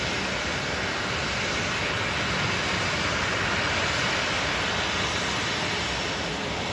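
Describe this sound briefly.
Boeing 737 airliner's jet engines running at taxi power.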